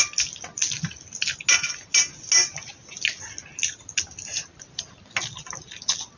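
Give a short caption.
Fingers mixing rice by hand on a plate, with irregular sharp clicks and taps as the fingers strike the plate.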